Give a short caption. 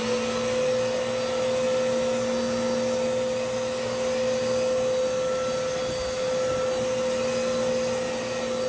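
A Dirt Devil Clean Path upright vacuum cleaner, fitted with a new drive belt, switched on.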